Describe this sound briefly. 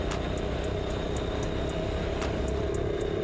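Small single-cylinder four-stroke mini bike engine running steadily at cruising speed of around 30 mph, with wind rushing over the microphone.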